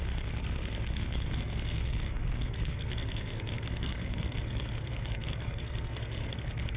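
Semi truck's diesel engine droning steadily with tyre and road noise, heard inside the cab while cruising at highway speed.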